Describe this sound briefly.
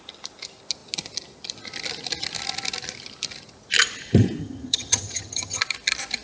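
Light clicks, taps and rustles of hands and small tools working on an RC touring car on a setup board. The clicks are scattered.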